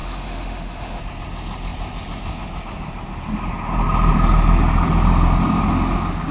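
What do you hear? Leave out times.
Heavy tractor-trailers loaded with snow driving past one after another. Their diesel engines rumble and their tires hiss on the wet road, swelling and fading as each truck goes by.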